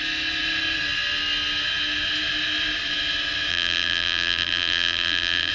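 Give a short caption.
Radical SR3 race car engine at full throttle, holding high revs with brief breaks as it shifts up through the gears, under steady wind rush in the open cockpit.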